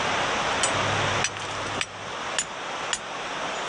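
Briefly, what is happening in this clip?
Forged steel pegs knocked with a metallic ring as a trivet is set up over the fire: five sharp clinks.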